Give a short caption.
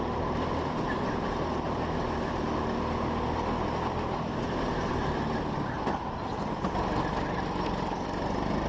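Go-kart heard from onboard while lapping an indoor track at racing speed: a continuous, steady motor and drive noise with no let-up.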